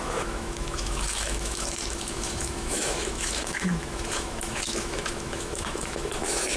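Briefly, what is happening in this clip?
Close-up crunching bites and chewing of crispy Korean old-style whole fried chicken (yennal tongdak), with many sharp, irregular crunches.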